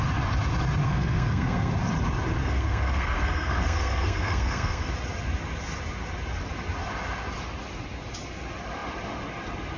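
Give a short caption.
Jet engine noise of an ANA Boeing 787-9 airliner rolling along the runway after touchdown.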